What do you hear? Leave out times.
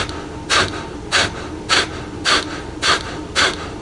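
Kapalbhati pranayama: a man's short, forceful exhalations through the nose, pumped out by the belly.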